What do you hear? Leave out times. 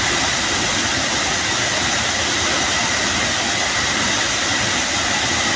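Steady roar of a tall waterfall plunging into its pool: an even rush of falling water.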